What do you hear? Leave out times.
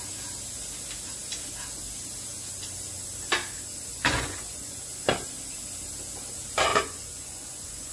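Steady hiss with occasional sharp knocks and clinks of kitchenware.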